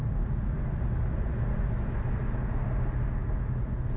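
Steady low rumble of a car driving through a road tunnel, engine and tyre noise heard from inside the cabin.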